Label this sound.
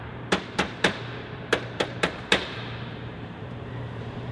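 hammer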